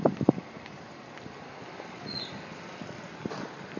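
Steady outdoor background noise, like distant street traffic, with a few brief knocks in the first half second.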